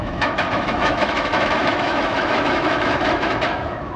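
Steel Eel's Morgan mega coaster train rolling along its steel track, a rapid rattling clatter that starts about half a second in and dies away near the end.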